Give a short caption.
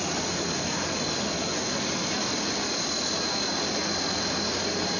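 Standing steam locomotive CT273 hissing: a loud, steady rush of escaping steam with a thin high whistle-like tone held throughout.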